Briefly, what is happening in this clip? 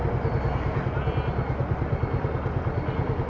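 Suzuki Gixxer SF's single-cylinder engine running as the bike rolls slowly.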